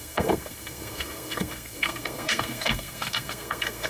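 Irregular light clicks and taps of a plastic antenna ceiling plate being handled and fitted into place against the ceiling. The clearest clicks come about half a second in and near two and a half seconds.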